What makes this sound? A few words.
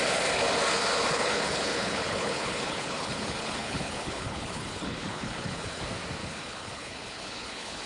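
jet engine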